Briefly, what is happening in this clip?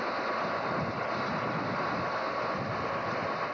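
Bell 206 JetRanger helicopter running on the ground with its main rotor turning. The sound is a steady turbine whine over the rush of the engine and rotor.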